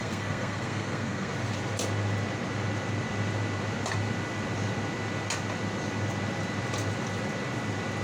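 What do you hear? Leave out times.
A long-handled hoe chopping and dragging thick grease sludge, with a handful of sharp knocks as the blade strikes, heard over a steady mechanical hum with a low drone.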